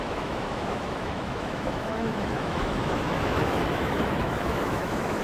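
Small waves washing and splashing against a rock ledge at the water's edge, a steady noise with wind rumbling on the microphone.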